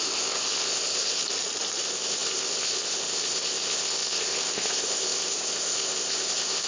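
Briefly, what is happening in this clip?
Hamburger patties and onions frying in a pan on an induction cooktop: a steady crackling sizzle.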